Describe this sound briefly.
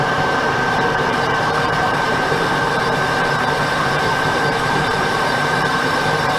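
Metal lathe turning an alloy wheel while a carbide-tipped boring bar cuts its center hole: a steady machining noise with a constant high whine running through it.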